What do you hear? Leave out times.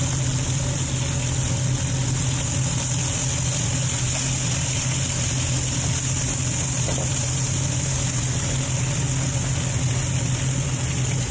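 Flour-coated beef strips deep-frying in hot oil, a steady sizzle, over a steady low hum.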